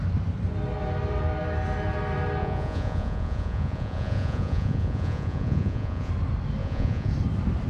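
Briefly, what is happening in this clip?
A freight train rolling past with a steady, loud rumble and intermittent wheel clicks.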